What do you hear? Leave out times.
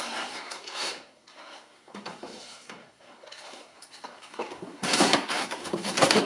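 Packaging being handled.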